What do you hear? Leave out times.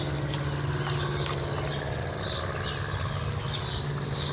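Outdoor ambience.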